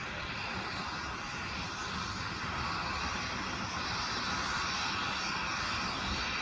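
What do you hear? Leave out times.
Twin Garrett TPE331 turboprop engines of a Dornier 228-212 running at low taxi power, a loud steady turbine whine mixed with propeller noise.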